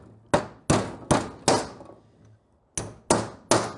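Hammer striking a pin punch to drive a pin out of a Honda GL1100 Goldwing front brake caliper. The hammer makes a run of sharp taps, about five in the first two seconds, then a pause and three more.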